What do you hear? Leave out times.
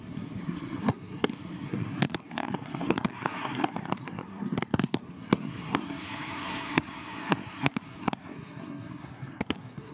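Fireworks display: a dense run of sharp bangs from bursting aerial shells over a steady rumble.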